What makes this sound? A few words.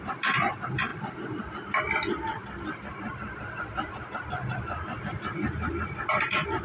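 clicks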